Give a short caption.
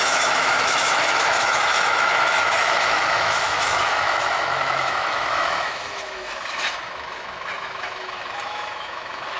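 John Deere tractor's diesel engine running steadily under load while pulling a tillage implement through a dry field, with scattered short clanks.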